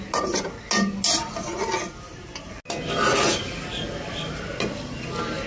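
Metal slotted spatula clinking and scraping against a steel karahi and plate while fried onions are lifted out of the pan. There are several sharp clinks in the first half, then a longer scrape a little after halfway.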